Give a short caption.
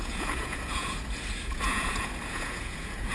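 Stand-up paddleboard being paddled.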